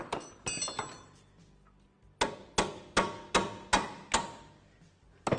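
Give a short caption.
Hammer blows on steel with a brief metallic ring after each.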